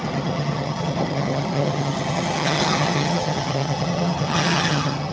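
Honda VFR800's V4 engine idling steadily. The repaired silencer-to-collector-box joint is no longer blowing. A short rush of noise comes twice, about halfway through and again near the end.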